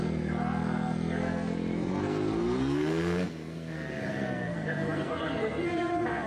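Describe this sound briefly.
Honda Grom's 125 cc single-cylinder engine revving up and down in repeated short bursts as it is ridden hard through tight turns, with other motorcycle engines running alongside.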